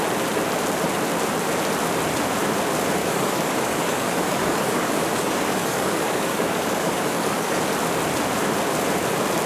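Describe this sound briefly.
Steady rain falling: an even hiss, strongest in the high range, with faint ticks of single drops here and there.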